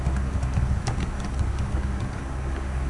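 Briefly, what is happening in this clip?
Computer keyboard keys clicking in scattered keystrokes as a name is typed, over a steady low hum.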